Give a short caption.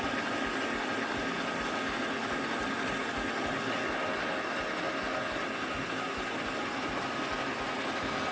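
Electric stand mixer running steadily with a motor whine, its beater creaming ghee, powdered sugar and egg in a stainless steel bowl.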